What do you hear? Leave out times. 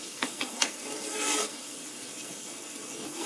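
Vegetable Manchurian balls deep-frying in hot oil in a nonstick kadai, a steady sizzle.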